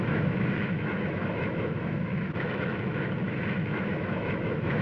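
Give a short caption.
Steady jet aircraft engine noise of a plane in flight, holding level without rises or falls.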